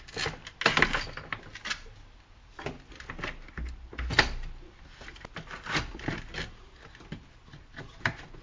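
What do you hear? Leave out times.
Plastic radiator fan shroud knocking and clicking against the radiator and surrounding parts as it is pushed down and worked into its bottom mounting tabs.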